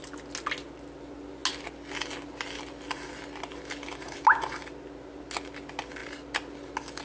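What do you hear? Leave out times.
Drips and light clicks of liquid and ingredients against a cooking pot.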